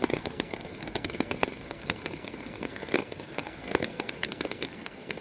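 Heavy rain falling, an even hiss with many separate drops and drips striking hard surfaces close by at irregular moments.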